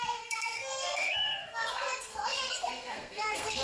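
Young children squealing and shouting as they play, several high voices overlapping.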